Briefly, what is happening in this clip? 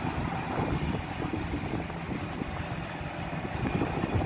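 Jet airliner engines at taxi power.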